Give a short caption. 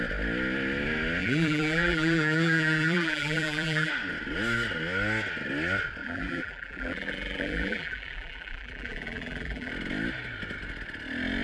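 2018 KTM EXC 300 TPI two-stroke dirt bike engine revving up and down over and over, with clattering and scraping from the bike working over rough ground.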